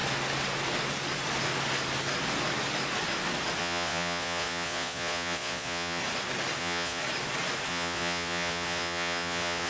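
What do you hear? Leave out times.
Steady machinery noise of plastic bag-making machines on a factory floor: an even hiss over a low hum.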